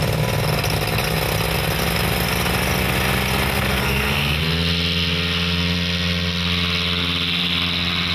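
Air-cooled paramotor engine with its propeller running steadily, the pitch rising a little about halfway through.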